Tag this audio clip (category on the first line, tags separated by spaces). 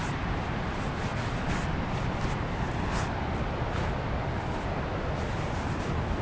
Soundscapes > Nature
beach climbing dunes kids waves